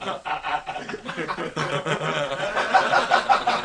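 Laughter: someone chuckling and snickering in short repeated bursts.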